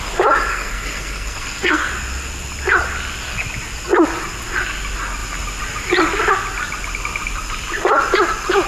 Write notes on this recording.
Frogs chirping, Ecological pool, Firefly habitat